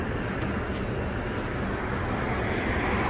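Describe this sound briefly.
Steady road traffic noise: cars running along the street.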